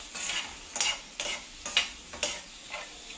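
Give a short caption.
A stainless-steel spoon scrapes and knocks against a metal kadai as shallots, tomato and dried chillies sauté in oil, with a steady sizzle underneath.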